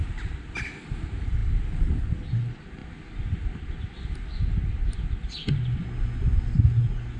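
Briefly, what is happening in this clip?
Low, uneven rumble of wind buffeting the microphone, rising and falling in gusts.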